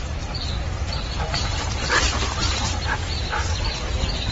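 German shepherd puppies play-fighting, giving a flurry of short high yips and whines that comes in about one and a half seconds in and runs for a couple of seconds.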